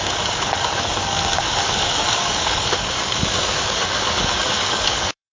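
Powered fertilizer broadcaster running with a steady hiss as it flings granules out, with a few sharp ticks over it. A brief low rumble comes before it, and the hiss cuts off suddenly about five seconds in.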